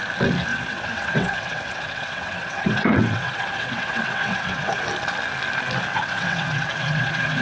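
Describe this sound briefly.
Onions and tomato sauce sizzling in a stainless steel pot with a steady hiss, stirred with a wooden spoon.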